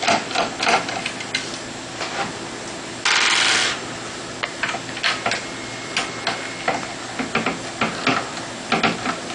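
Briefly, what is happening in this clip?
Small metallic clicks and ticks of a T10 hexagon screwdriver working screws out of a CD mechanism's mounting.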